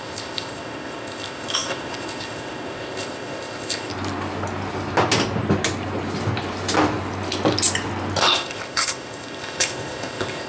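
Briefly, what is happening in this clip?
Hand-cranked metal meat grinder being turned with raw meat in its hopper.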